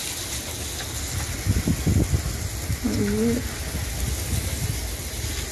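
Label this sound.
bird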